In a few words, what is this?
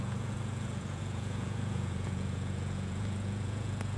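engine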